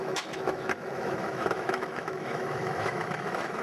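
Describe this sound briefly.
Skateboard wheels rolling on rough concrete, a steady rolling noise broken by frequent irregular clicks and knocks.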